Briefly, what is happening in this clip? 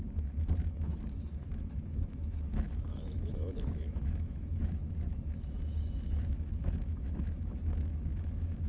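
Wind rumbling on the microphone of a moving camera, with rolling road noise from travelling along pavement.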